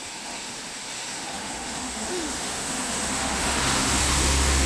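A red-and-white state transport bus approaching and passing close by on a wet road. Its engine drone and the swish of its tyres grow steadily louder to a peak near the end.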